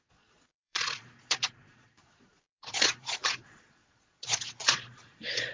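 Plastic 5x5 speed cube being turned by hand: rapid clicking and clacking layer turns in three short bursts, with silent gaps between them.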